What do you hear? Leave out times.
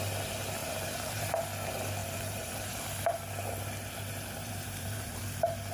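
Hot oil sizzling softly and slowly fading as fried green bird's-eye chilies are scraped out of a frying pan with a wooden spatula, the heat just switched off.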